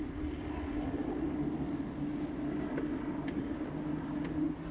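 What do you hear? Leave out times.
Bicycle riding along a paved path: a steady hum and low rumble of tyres rolling on asphalt, with wind buffeting the action camera's microphone and car traffic passing on the road alongside.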